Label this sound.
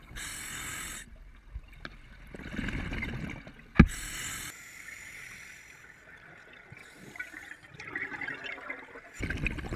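scuba bubbles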